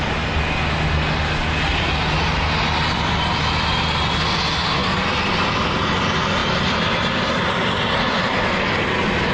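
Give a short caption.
Bell 212 helicopter's twin Pratt & Whitney Canada PT6T turboshaft engines and rotor running on the ground during start-up: a steady noise with turbine whines rising slowly in pitch as the engines spool up.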